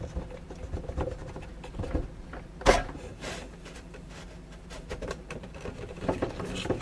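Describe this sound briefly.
Printed circuit card being pulled out of a metal card frame and its backplane connector.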